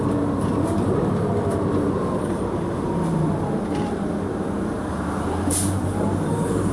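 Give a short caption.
Cabin sound of a New Flyer XN40 bus under way.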